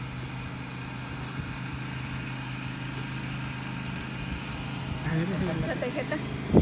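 A steady low hum from a running motor, with a few faint voices late on and a single thump near the end.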